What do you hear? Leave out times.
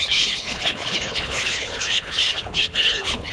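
A crowded flock of coots, black-headed gulls and mallards calling and splashing on the water: a dense, unbroken run of short, sharp calls and splashes, one on top of another.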